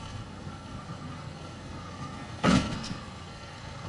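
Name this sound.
car collision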